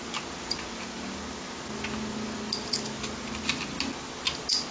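A few light metallic clicks and taps as a small precision screwdriver works the truck screw of a plastic HO scale hopper car, seating shim washers under the truck.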